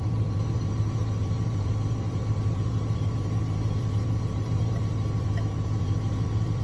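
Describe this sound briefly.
A steady low mechanical hum from a running motor or engine, unchanged throughout.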